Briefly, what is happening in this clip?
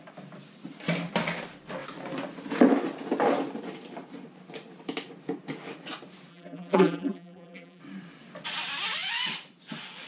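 Electric motor and gear drivetrain of a radio-controlled rock crawler whining in repeated short bursts as it is driven, the pitch rising and falling with the throttle. Short knocks and clatters come between the bursts as the crawler climbs over clutter on the floor.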